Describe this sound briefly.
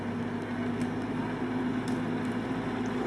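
GAZ-69's four-cylinder engine running steadily at low revs while the jeep crawls through deep mud ruts, slowly getting louder as it comes closer.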